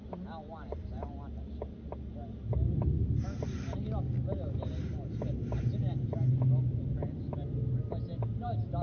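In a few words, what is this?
car engine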